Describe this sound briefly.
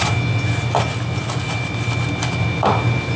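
A few knocks and taps as a wet iron caulking iron is handled and set down in a plastic tub.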